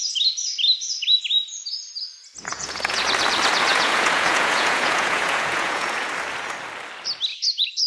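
Small birds chirping in quick, repeated falling notes, broken in the middle by a rushing swell of noise that rises and fades over about five seconds, after which the chirping returns briefly.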